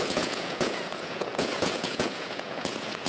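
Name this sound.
fireworks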